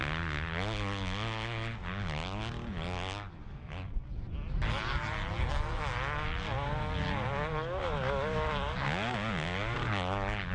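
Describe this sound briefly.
Motocross bike engine revving up and down hard as the bike rides and shifts through the gears.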